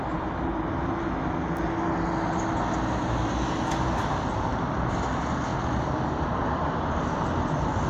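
Steady distant vehicle rumble, with a faint steady hum that stops about halfway through.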